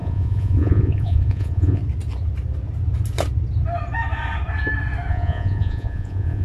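A rooster crows once, starting about three and a half seconds in and lasting about a second and a half, over a steady low hum; a few sharp clicks come shortly before it.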